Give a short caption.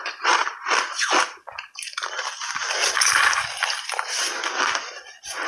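Ice chunks coated in matcha and milk powder being bitten and chewed, close to the microphone.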